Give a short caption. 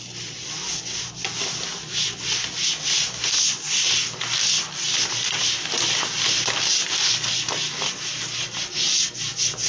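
A cloth rubbed in quick, repeated strokes over self-adhesive contact paper on a glass tabletop, pressing the sheet flat as it is laid.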